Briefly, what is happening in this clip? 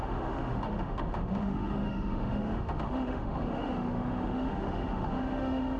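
Off-road rally car engine running hard, its pitch rising and falling as the car accelerates and shifts.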